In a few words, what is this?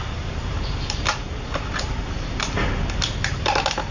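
vehicle engine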